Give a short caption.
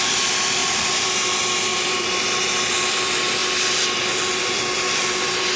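A shop wet vac runs steadily with a constant motor whine, its nozzle sucking surface dirt and coil-cleaner foam off a wet evaporator coil.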